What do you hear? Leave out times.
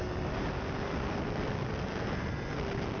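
Heavy wind rush over the microphone with the BMW S1000RR's inline-four engine running at speed underneath. The engine's pitch climbs slowly.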